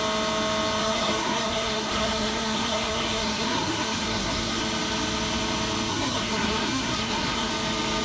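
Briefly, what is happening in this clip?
CNC wood lathe running a cut on a wooden workpiece.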